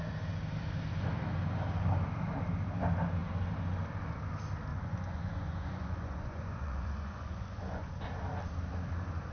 Beselich Niedertiefenbach - at the edge of a limestone quarry
ambience near limestone quarry (impatient little girl waiting for the recordist to finish)
(Sony PCM D50, DPA4060)